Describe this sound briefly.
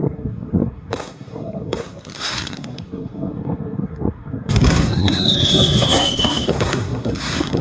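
Single-shot airbomb fireworks launching and bursting: a run of sharp bangs and launch hisses.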